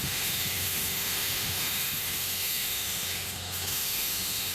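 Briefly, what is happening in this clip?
Handheld angle grinder cutting through a rusted steel fire-escape bracket, a continuous loud, high-pitched grinding of disc on metal. The motor's whine dips and recovers a few times as the disc bites.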